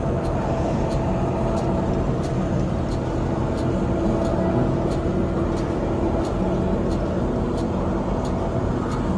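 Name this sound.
model train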